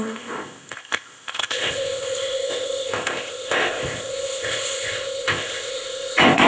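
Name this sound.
cabinet door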